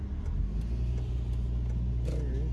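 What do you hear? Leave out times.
A car being driven, heard from inside the cabin: engine and road noise continue throughout.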